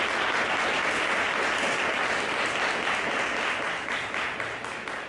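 Audience applauding, the clapping growing fainter over the last two seconds.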